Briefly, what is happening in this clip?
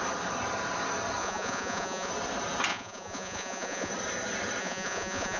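Bulleid West Country class Pacific steam locomotive 34046 Braunton giving off a steady hiss of steam.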